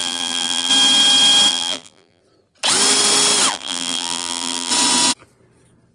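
A Bosch drill in plain drilling mode (hammer setting off) bores a hole into a broken-off statue head for a Tapcon screw. The motor whines steadily in one long run that stops about one and a half seconds in. Two shorter runs follow, each spinning up with a rising whine, and the last stops about a second before the end.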